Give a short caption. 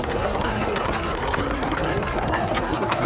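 Rushing wind and running noise of the Gatiman Express at speed, heard from a coach window with wind on the microphone.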